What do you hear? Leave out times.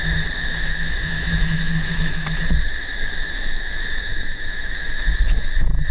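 Steady night chorus of frogs and insects, a continuous high-pitched trilling in two bands.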